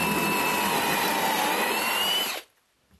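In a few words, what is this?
cordless drill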